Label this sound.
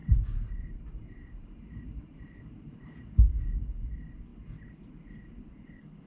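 cricket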